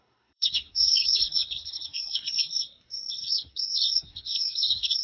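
Baby chicken chicks peeping: a dense, unbroken stream of rapid high chirps that starts about half a second in, over a faint low rumble.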